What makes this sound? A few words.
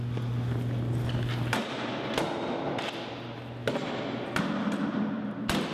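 sword on shield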